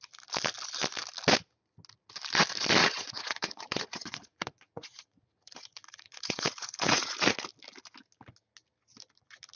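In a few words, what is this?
card pack wrapper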